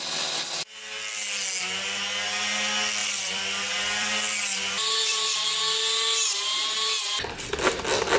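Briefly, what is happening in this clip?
Belt grinder running as a brass knife guard is held against the belt, in several short clips.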